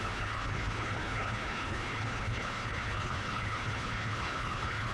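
Steady hum and whir of running workshop machinery, with no distinct knocks or strikes. Near the end it cuts out to silence for a moment.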